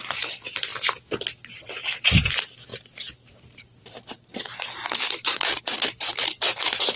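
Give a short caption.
Paper crinkling and tearing as a handmade paper blind bag is handled and torn open.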